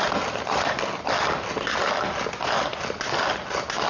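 Chef'n VeggiChop pull-cord hand chopper being pulled again and again, its blades spinning through onions in the plastic bowl: a rapid series of short whirring, chopping strokes.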